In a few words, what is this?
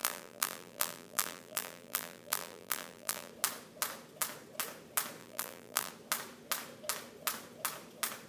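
jump rope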